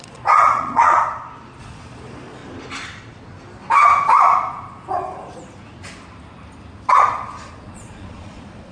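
Miniature pinscher barking in short, sharp barks: two about half a second in, two more around three and a half seconds in followed by a weaker one, and a single bark near the end.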